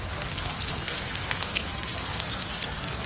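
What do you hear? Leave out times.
Rain falling steadily, with many sharp ticks of drops striking surfaces close by.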